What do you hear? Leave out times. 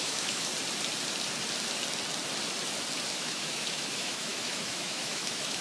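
Heavy rain pouring steadily onto a wet asphalt parking lot: a dense, even hiss with no let-up.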